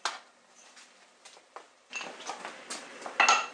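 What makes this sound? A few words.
cordless drill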